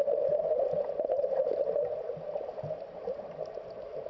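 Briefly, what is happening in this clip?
Steady, muffled underwater rushing noise picked up by a submerged camera, with a few faint clicks.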